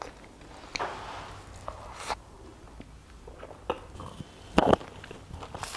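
Close-miked eating sounds from a person chewing a boiled egg: wet chewing, lip smacks and short mouth clicks, with a louder burst about four and a half seconds in. Near the end, noodles are taken into the mouth from a fork.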